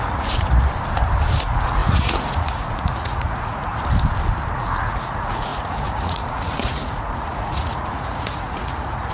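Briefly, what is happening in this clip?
Wind buffeting the microphone, with dry reeds and grass rustling and crackling close by in scattered clicks.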